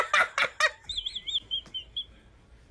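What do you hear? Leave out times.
A bird calling.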